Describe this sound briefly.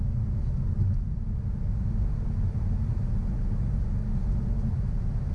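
Inside a 2020 Chevrolet Camaro SS cruising at highway speed: a steady low rumble of the 6.2-litre V8 and tyre noise, with no revving.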